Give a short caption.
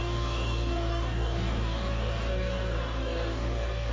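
Mini excavator's diesel engine running steadily, with a steady hum and a whine from the hydraulics that shifts slightly in pitch now and then as the arm and bucket move.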